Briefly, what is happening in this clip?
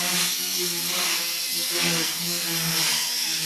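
Axe 100 SS micro RC helicopter in flight: its brushless motor and spinning rotors give a steady whine that wavers slightly in pitch and swells briefly now and then as it is flown.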